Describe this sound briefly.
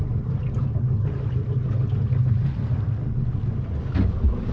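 Grey whale surfacing and exhaling through its blowhole.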